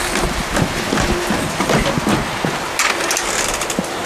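Handling noise from a handheld camera carried by a walking person: rustling with irregular knocks and footfalls.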